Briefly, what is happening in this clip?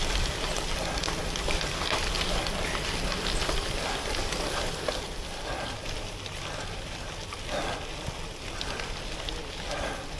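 Gravel bike tyres rolling over a loose gravel road: a steady crackling crunch with many small ticks of stones.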